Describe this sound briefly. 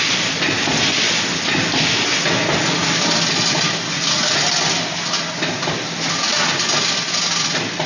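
Aluminium foil food-container production line running: a steady low hum under continual metallic clicking and clatter, with hissing.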